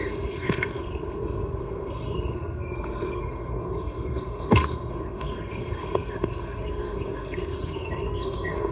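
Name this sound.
axe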